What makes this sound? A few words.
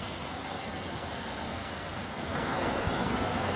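stream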